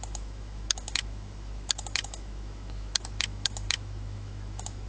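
A series of sharp, light clicks from operating a computer's mouse and keys, falling in small quick clusters about once a second, over a steady low electrical hum.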